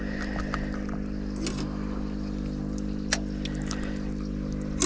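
Boat motor running steadily with a low, even hum. A few light clicks, then a cluster of clicks and rustling near the end as the speckled trout is handled.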